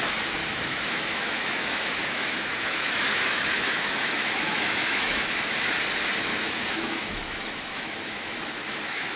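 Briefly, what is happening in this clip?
Heavy storm rain mixed with hail pouring down steadily, heard from indoors behind a window pane.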